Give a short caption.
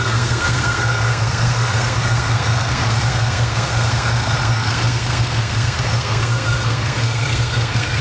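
Oldsmobile 442 Hurst Edition's V8 idling steadily with a low, even hum, heard up close in the open engine bay.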